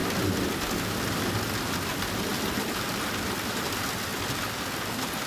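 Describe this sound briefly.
Steady rain falling with rolling thunder in a summer thunderstorm.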